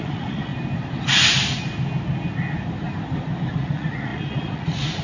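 ALCO diesel locomotive engine running at low revs with a steady, pulsing rumble. A loud hiss of released brake air comes about a second in, and a shorter, fainter hiss comes near the end.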